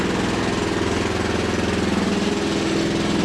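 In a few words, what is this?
lawn mower engine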